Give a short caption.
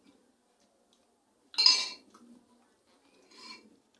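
A metal spoon clinking and scraping against a clear bowl of ginataan as someone eats. The sounds come in short clusters.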